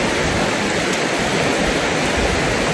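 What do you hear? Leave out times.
Steady, even rushing of running water.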